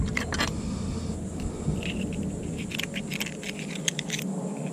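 A metal spoon scraping and clicking against bay scallop shells as the meat is scraped out of them, in several short runs of clicks, over a low steady rumble.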